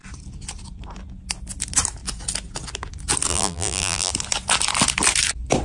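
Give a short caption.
Plastic lollipop wrappers crinkling and tearing as they are unwrapped by hand, in bursts of crackly rustling with short pauses.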